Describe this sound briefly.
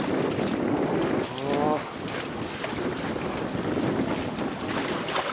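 Wind buffeting the microphone over open sea.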